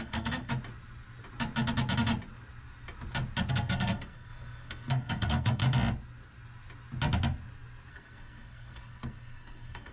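Gloved hands twisting the clear plastic bowl of a WVC34 whole-house water filter housing onto its head to tighten it. Five separate bursts of rubbing and clicking are heard, one per hand-turn of the bowl on its threads, over a steady low hum.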